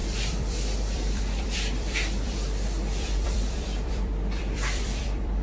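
Whiteboard duster wiping across a whiteboard in a series of short rubbing strokes, over a steady low hum.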